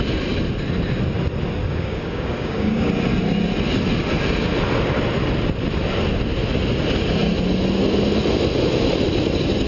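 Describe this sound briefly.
A car's engine and road and wind noise, heard from inside the car as it is driven hard through a cone course.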